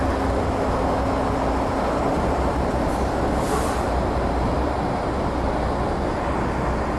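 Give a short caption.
Cabin noise of an MTR Metro-Cammell M-Train electric multiple unit running through the tunnel: a steady, loud rumble of wheels on rails and running gear.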